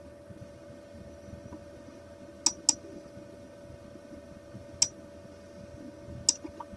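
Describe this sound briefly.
Computer mouse clicking: about eight single clicks at irregular intervals, over a faint steady hum.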